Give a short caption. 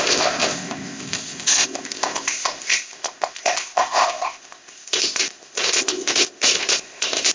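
Thin hardwood strips clacking against each other and the wooden bench as they are handled, sorted and stacked by hand: quick, irregular runs of light wooden knocks with brief pauses between.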